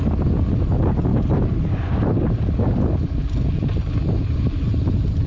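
Wind buffeting the microphone over the rattle and crunch of a mountain bike rolling down a rough dirt trail, with many small knocks and clicks from the bumps.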